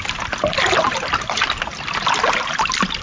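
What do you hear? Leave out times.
A double-bladed paddle dipping into the water stroke after stroke, with water splashing and trickling off the blades in an uneven, repeating rhythm.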